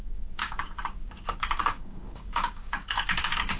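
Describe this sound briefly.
Typing on a computer keyboard: quick runs of key clicks broken by two brief pauses.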